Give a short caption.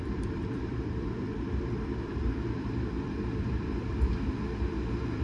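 Steady cabin noise of an Airbus A220-100 on the ground after landing.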